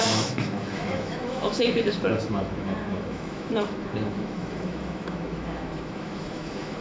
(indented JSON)
{
  "title": "Tourism info, Tallinn",
  "date": "2011-04-21 15:39:00",
  "description": "tourist info, how to go to St.Petersburg from Tallinn",
  "latitude": "59.44",
  "longitude": "24.74",
  "altitude": "31",
  "timezone": "Europe/Tallinn"
}